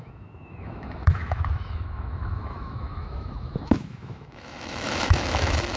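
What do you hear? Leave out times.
Aerial firework shells bursting at an outdoor fireworks display.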